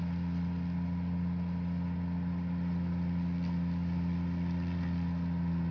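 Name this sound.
tractor mower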